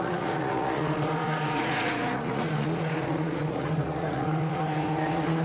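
Several racing car engines running hard around the circuit, a steady multi-toned engine drone with pitches that shift slightly as the cars change speed, and a rougher surge about one and a half seconds in.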